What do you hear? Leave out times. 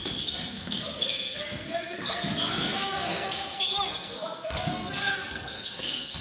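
Live basketball play in a gym: a basketball bouncing on the hardwood court amid players' voices calling out, all echoing in the large hall.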